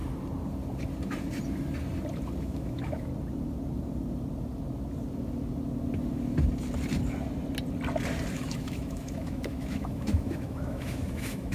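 A boat motor hums steadily and low, with a few short knocks and scuffs from the boat around it.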